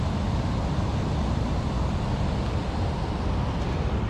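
Steady rushing of water flowing through and below a river dam, loud and unbroken, with a heavy low rumble.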